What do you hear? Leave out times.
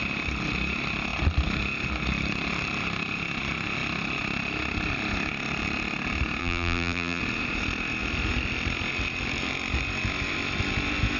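Onboard sound of a flathead racing kart engine running hard at racing speed, its pitch falling and rising as it lifts and pulls through the turns.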